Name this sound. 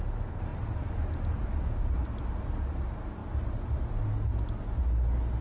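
computer mouse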